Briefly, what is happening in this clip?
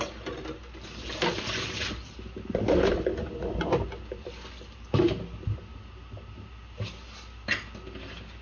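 Hand-washing dishes in a sink of soapy water: plastic cups and bowls and a knife knocking and clinking against each other and the sink, with water sloshing and splashing in short spells.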